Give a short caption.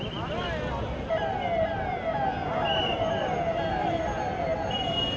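A siren in a fast yelp.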